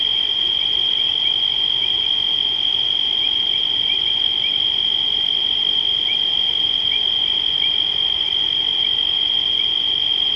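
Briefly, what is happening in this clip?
Night chorus of insects and frogs at a waterhole: a loud, steady high-pitched trill.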